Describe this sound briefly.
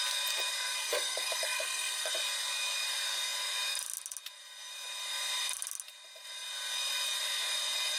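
A steady, high-pitched machine hum.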